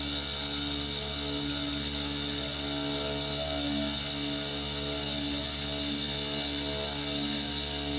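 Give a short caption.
Five-axis CNC router's 12 kW water-cooled spindle running while its tool cuts a stone block under coolant spray: a loud, steady machining whine with a high hiss.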